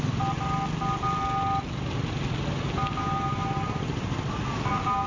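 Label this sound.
vehicle horn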